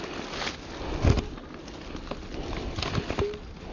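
PVC water pipe being worked through a hole bored in a wooden stake: scattered knocks and rubbing of pipe against wood, with a couple of short squeaks near the end.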